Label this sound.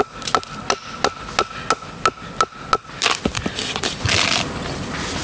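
wood cutting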